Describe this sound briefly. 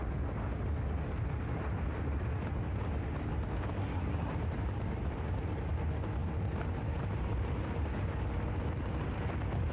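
Wind buffeting the microphone of a small boat under way, a steady low rumble, with a faint hum underneath that rises slowly in pitch.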